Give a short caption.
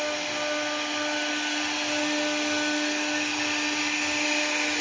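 CNC router spindle whining steadily at a constant pitch as its bit carves relief patterns into a solid-wood wardrobe door panel, with the hiss of the cut running under the whine.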